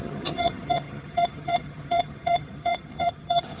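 Minelab Go-Find 66 metal detector beeping over a buried target: about ten short, identical mid-pitched beeps at an uneven two to three a second, the first a little longer. The signal marks a coin in the shingle.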